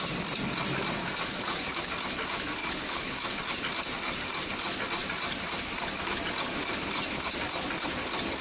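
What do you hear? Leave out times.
Automatic candle wick cutting machine running, its belt-driven cutter chopping wick into short lengths with a fast, even mechanical clatter.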